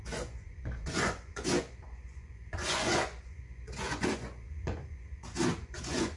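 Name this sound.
trowel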